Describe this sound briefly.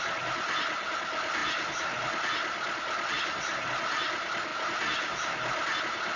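Hard techno mix passage: a dense, noisy, engine-like texture with a steady high tone and faint regular ticks.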